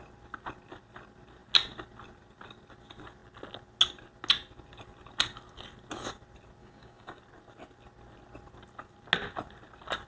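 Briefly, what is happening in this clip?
Close-miked mouth sounds of someone eating Bicol Express (pork in chili coconut sauce) with rice: wet chewing and lip smacks in a quick run of sharp clicks.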